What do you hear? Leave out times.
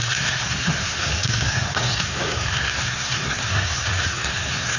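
Tempe, fish and chillies sizzling faintly in oil in a wok, a steady fine crackle.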